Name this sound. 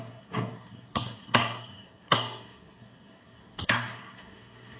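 spoon and bowl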